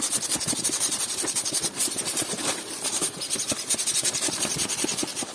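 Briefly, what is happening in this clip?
Gold foil balloon crinkling and rustling as it is handled, a faint, fast, irregular crackle.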